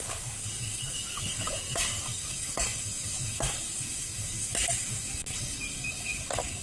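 A bamboo stake being driven into a pond bed by hand: five sharp wooden knocks, each a single blow with a short ring, the fourth followed by a quick lighter second knock, spaced unevenly about a second apart.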